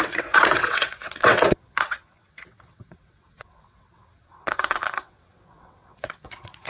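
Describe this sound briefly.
Aluminium-foil wrapper being peeled and crinkled off a chocolate egg, in several spells of rustling with short pauses between.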